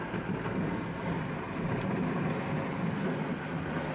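Steady road and engine rumble heard inside a moving vehicle, with a few faint sharp cracks near the end.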